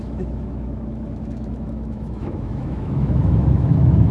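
Fishing boat's engine running steadily with a low hum, growing louder and rougher about two and a half seconds in.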